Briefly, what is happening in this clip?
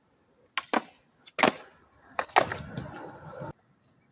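Skateboard wheels rolling on smooth concrete, broken again and again by sharp wooden clacks of the tail popping and the board landing as tricks are done. The rolling cuts off abruptly several times, leaving near silence between tricks.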